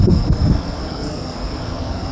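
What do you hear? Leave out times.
Insects trilling in a steady high-pitched drone.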